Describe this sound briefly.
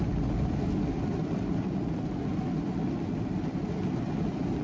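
Heavy rain falling steadily on the roof and windows of a parked car, heard from inside the cabin.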